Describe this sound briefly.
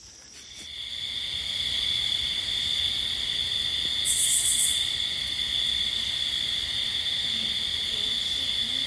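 Insects, crickets or similar, trilling steadily.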